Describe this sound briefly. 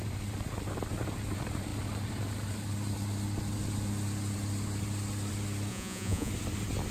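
Suzuki outboard motor running steadily at cruising speed, a constant hum with a rush of wind and water over it.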